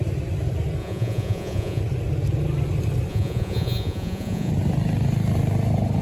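Street traffic of motorcycle-sidecar tricycles, scooters and cars running slowly past: a steady low engine rumble that grows louder about four and a half seconds in as a scooter passes close. A short high beep about three and a half seconds in.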